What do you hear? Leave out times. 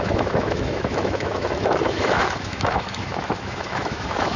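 Road and wind noise from a moving vehicle: a steady low rumble with wind buffeting the microphone, swelling a few times as traffic passes.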